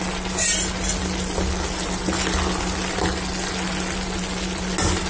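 Steel spoon stirring soft cooked pumpkin in a stainless-steel pan, with a few sharp clinks of the spoon against the pan, the loudest about four and a half seconds in. A steady low hum runs underneath.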